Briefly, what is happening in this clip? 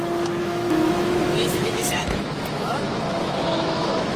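A sports car's engine under hard acceleration, its pitch climbing and dropping back at each of a series of upshifts.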